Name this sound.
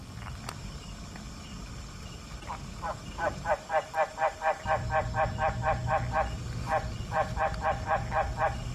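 frog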